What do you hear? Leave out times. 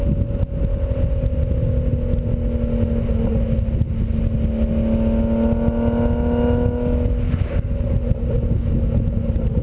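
2004 VW R32's 3.2-litre VR6 heard through a BlueFlame non-resonated cat-back exhaust while driving.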